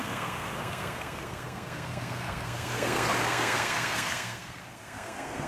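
Small waves washing onto a beach, one swelling up and washing in about three seconds in.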